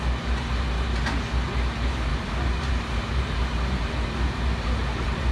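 Fire engine's diesel engine running steadily, a low rumble. A single brief click about a second in.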